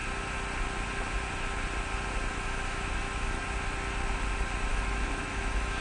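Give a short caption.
Steady background hiss with a low hum and faint steady whine tones, the recording's constant noise.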